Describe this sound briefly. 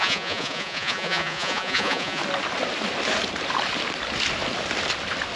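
Walking boots splashing and sloshing through shallow floodwater and mud, in irregular steps.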